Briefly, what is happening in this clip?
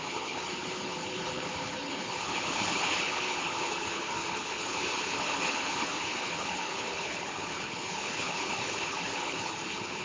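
Band sawmill blade cutting lengthwise through a large teak log as the carriage feeds it past.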